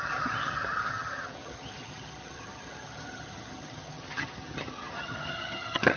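A rooster crowing, at the start and again from about five seconds in. A few sharp metal clicks come from the piston and rings being worked into the engine's cylinder, the loudest about six seconds in.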